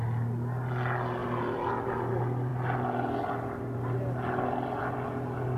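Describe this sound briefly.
Pitts Special aerobatic biplane's piston engine and propeller giving a steady buzzing drone whose pitch shifts a little as the plane manoeuvres.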